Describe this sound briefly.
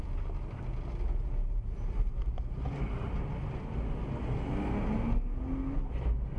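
Cars drifting, heard from inside a following car.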